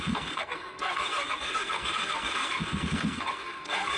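Motorcycle engine cranking on its electric starter in repeated tries, with brief breaks about a second in and near the end. It is a hard start: the bike hasn't been run in a while and the choke is set halfway.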